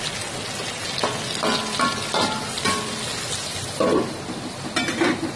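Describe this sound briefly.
Chilies, tomatoes and garlic frying in oil in a steel wok, a steady sizzle under repeated ringing clanks and scrapes as a metal spatula stirs against the wok.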